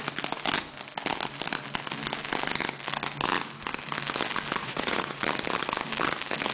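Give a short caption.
Fireworks and firecrackers going off at close range: a dense, continuous crackle of many rapid small bangs with no let-up.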